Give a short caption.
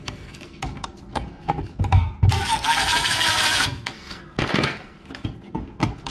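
Clicks, taps and scrapes of a plastic duplex outlet and its stiff wires being folded and pushed into a metal electrical box.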